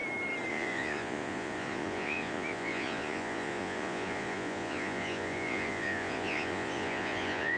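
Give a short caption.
Ocean surf breaking, a steady rushing wash.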